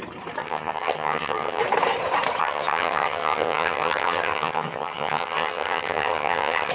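A Central Asian Shepherd dog walking on a gravel road, its paws crunching and clicking on the stones in a steady rhythm.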